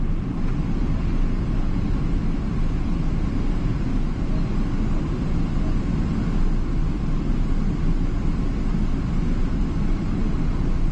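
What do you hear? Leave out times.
Steady low rumble of a Boeing 777-300ER airliner heard from inside the passenger cabin: engine and airflow noise, even in level throughout.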